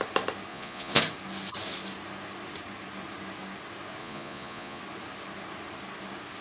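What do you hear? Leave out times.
Gloved fingers pressing and working loose potting soil around succulent cuttings in a small plastic pot.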